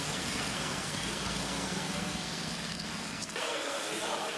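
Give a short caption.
People talking in a large garage.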